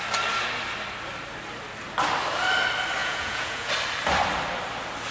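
Ice hockey play in an echoing rink: a sharp knock about two seconds in and a heavier thud a couple of seconds later, typical of the puck and sticks against the boards. Voices call out over it.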